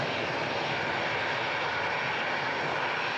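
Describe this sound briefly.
Jet airliner engines running at high takeoff thrust: a loud, steady rush of noise with a faint high whine, holding nearly level throughout.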